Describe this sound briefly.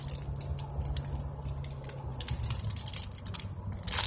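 Clear plastic bag crinkling in irregular bursts as an ice-cream-cone squishy toy inside it is squeezed and turned, over the low road rumble of a moving car's cabin.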